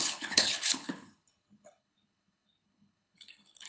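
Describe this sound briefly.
Metal spoon scraping and clinking against a stainless steel bowl while stirring a wet singhara flour batter.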